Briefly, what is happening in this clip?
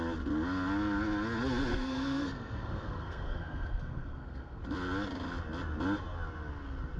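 Dirt bike engine revving up and down continually as it is ridden hard through an enduro course.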